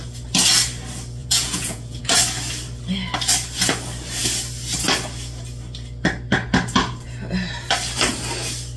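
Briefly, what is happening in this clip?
Dry powdered drink mix being stirred in large aluminium stockpots: irregular knocks and clinks against the pot walls, with brief scraping rustles.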